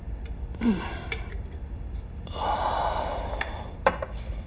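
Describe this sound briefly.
A man breathing heavily as he comes round.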